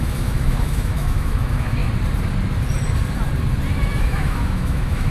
榮星公園, Taipei - Entrance to the park
Entrance to the park, Traffic Sound, the sound of the Kids playing game, Being compiled and ready to break the market, Binaural recordings, Zoom H4n+ Soundman OKM II